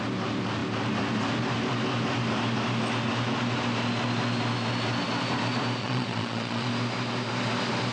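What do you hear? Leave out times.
Ford 9700 pulling tractor's turbocharged six-cylinder diesel running hard under full load on the sled, with a high turbo whistle that climbs steadily in pitch through the pull.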